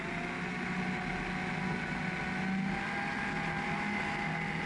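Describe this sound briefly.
High-powered countertop blender running, blending a thick cashew sauce with water added.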